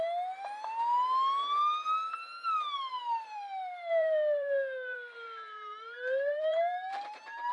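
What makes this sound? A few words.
siren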